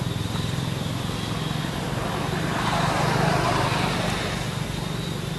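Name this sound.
vehicle engine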